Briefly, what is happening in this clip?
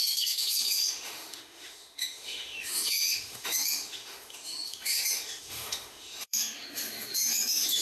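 A flock of lutino opaline peach-faced lovebirds chirping in repeated high-pitched bursts, with scattered sharp clicks and flutters.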